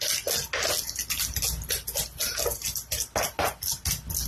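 Spatula stirring a sticky mass of melted mozzarella and egg in a bowl: irregular short clicks and scrapes against the bowl, a few each second.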